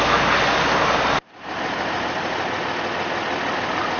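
Steady outdoor rushing noise that cuts off abruptly about one and a half seconds in. A quieter, even vehicle-engine hum follows.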